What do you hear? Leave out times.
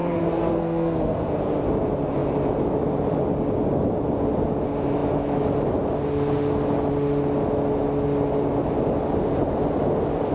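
Brushless electric motor and propeller of an RC foam airplane (Turnigy 3542 motor turning a 10x7 prop), heard through the onboard camera with wind rushing over the airframe.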